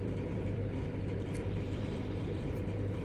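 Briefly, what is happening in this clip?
Steady low background hum.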